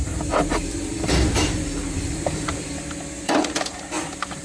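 Scattered clicks and knocks of plastic car interior trim and cable being handled as a dashcam power wire is tucked behind the headliner and A-pillar trim. The sharpest knock comes nearly three and a half seconds in.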